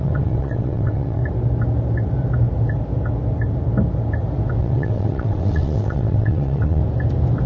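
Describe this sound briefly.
Inside a car cabin: the steady low rumble of the engine and road.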